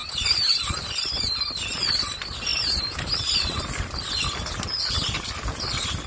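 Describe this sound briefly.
A schooner's gaff sail being hoisted.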